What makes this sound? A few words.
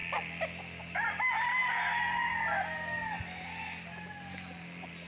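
rooster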